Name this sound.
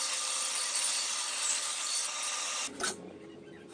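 power tool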